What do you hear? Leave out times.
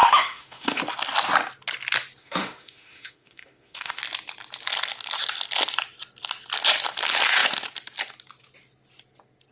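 Plastic shrink wrap crinkling and tearing as a hockey card box is unwrapped.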